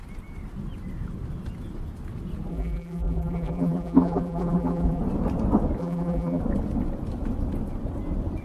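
Steady rain-like hiss with a low rumble of distant thunder that swells about three seconds in and dies away over the next several seconds; faint bird chirps come and go.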